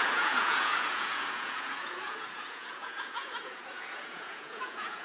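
Audience laughing, loudest at the start and dying away over the next few seconds to scattered chuckles.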